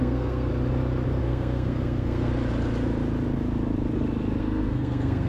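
Quad bike (ATV) engine running at a steady, even speed while it is ridden along a rough dirt road.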